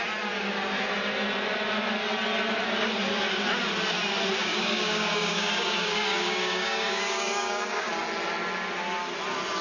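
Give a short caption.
Classic racing motorcycles passing at speed one after another, several engines at once, their pitch rising and falling as they rev and go by.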